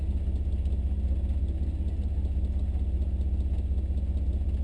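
Chevrolet S-10 Blazer engine idling steadily, heard from inside the cab, with a low, even, rapid throb.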